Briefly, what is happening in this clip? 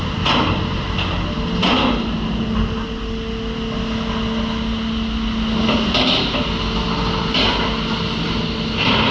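A boat's engine running with a steady hum.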